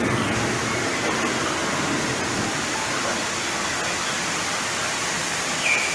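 Steady rushing of falling water: the simulated rain and water effects of a dark ride's storm scene.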